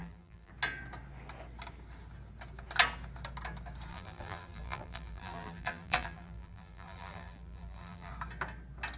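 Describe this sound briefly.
Electrical wire being pushed and worked along the channel of an aluminium tower column, rubbing and tapping against the metal rails and plastic clips, with scattered sharp clicks.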